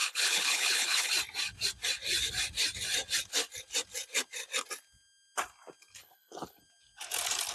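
Hand saw cutting through a firewood log in quick, even back-and-forth strokes for about five seconds, then a short pause and a few more strokes near the end.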